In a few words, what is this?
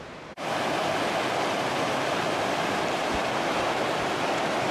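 stream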